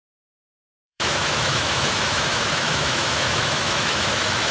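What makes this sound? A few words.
waterfall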